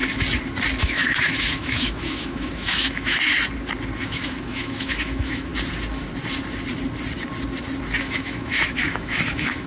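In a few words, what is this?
plastic glove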